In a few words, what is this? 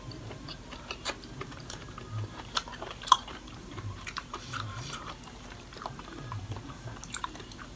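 chewing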